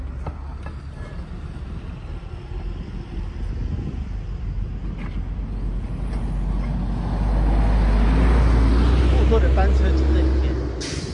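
Street traffic, with a heavy road vehicle passing close: its low engine rumble swells from about seven seconds in, stays at its loudest for a few seconds, then falls away shortly before the end.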